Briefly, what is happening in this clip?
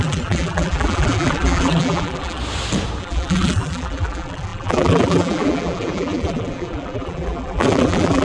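Fireworks display: a dense, continuous run of bangs and crackles from shells and ground fountains.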